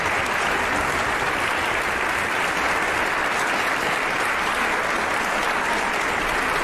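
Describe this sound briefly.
Concert hall audience applauding steadily.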